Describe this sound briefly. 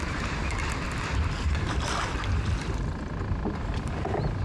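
Steady open-air noise aboard a fishing boat on a river, mostly a low rumble of wind and water, with a few faint light knocks.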